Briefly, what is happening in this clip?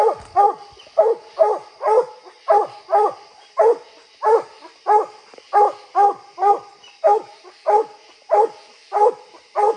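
Redbone coonhound barking treed at the foot of a tree.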